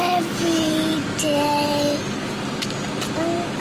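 A young girl singing a slow tune unaccompanied, holding a string of drawn-out notes that step up and down, with a short pause midway.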